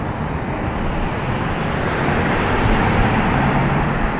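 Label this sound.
traffic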